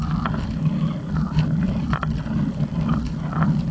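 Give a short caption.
Steady low rumble of wind and road noise on the microphone during a bicycle ride, with scattered light clicks.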